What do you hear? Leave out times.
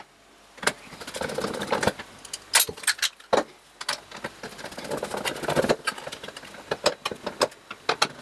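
Metal parts and a screwdriver clinking and knocking against the doser housing of a Faema MPN coffee grinder as it is reassembled, in irregular clicks and knocks.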